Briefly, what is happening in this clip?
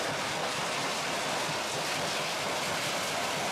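POWERPLUS mobile stone crushing plant running: a steady, loud mechanical din of the crusher and conveyors, with crushed stone pouring off the conveyor belts onto stockpiles.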